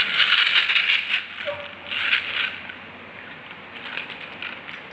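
Plastic toy monster truck pushed along by hand, its wheels giving a loud scraping whirr in two spells, then a few lighter clicks as it is handled.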